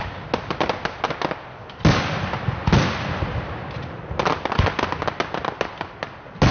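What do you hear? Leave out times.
Daytime fireworks display: aerial shells bursting overhead in a dense, rapid string of loud bangs.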